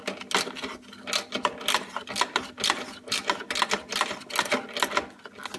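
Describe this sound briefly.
Hard plastic parts clicking and tapping as hands tuck wiring and press a plastic cover back into place on a motorcycle's wiring housing.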